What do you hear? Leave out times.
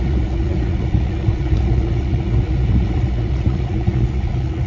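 Small wood fire burning in a baking oven, lit with an oil-soaked egg-carton fire starter among split birch logs: a steady low rumble with a few faint crackles.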